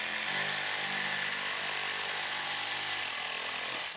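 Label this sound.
jigsaw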